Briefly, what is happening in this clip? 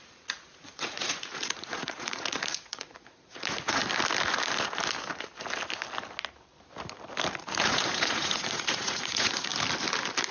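Typing on a Moonlander keyboard with Gateron Pro White linear switches and low-profile keycaps.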